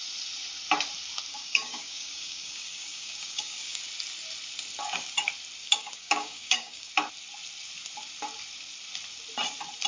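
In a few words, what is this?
frying onion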